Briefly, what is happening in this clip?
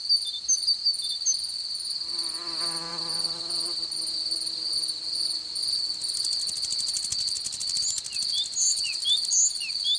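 Crickets chirring in a steady, high, unbroken trill. A few short chirps, a thump, a quick row of clicks and a swooping sound come over it at times.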